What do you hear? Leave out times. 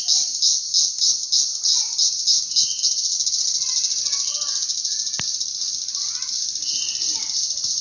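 Loud, high-pitched insect buzzing outdoors.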